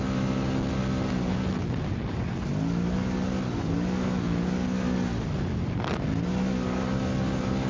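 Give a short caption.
Stock Can-Am Maverick side-by-side engine running hard, heard from the cab. Its note dips and climbs back several times as the throttle is eased and reapplied, over a steady rush of wind and trail noise.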